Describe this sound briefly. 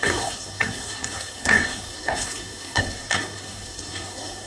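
A wooden spoon stirs beef cubes in their juices in a nonstick pot, knocking and scraping against the pot in an irregular string of clicks over a faint sizzle.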